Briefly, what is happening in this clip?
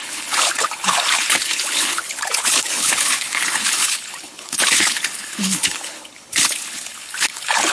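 Wet mud being dug out with a bamboo pole and by hand in shallow muddy water: irregular sharp knocks and scrapes, with sloshing and splashing of the muddy water.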